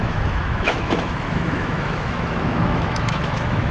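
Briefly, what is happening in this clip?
Wind rushing over an action camera's microphone while riding a bicycle, a steady low rumble with scattered light clicks and rattles.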